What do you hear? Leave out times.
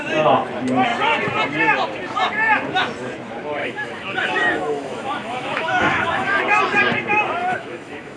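Spectators' voices shouting and talking over one another.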